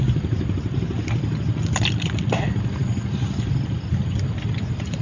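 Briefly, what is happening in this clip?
A low engine rumble, steady throughout, with a few light clicks and taps.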